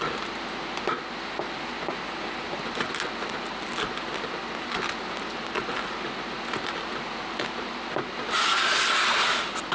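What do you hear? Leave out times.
Large knife cutting a pizza into slices on a wooden cutting board.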